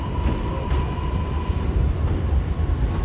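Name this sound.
subway train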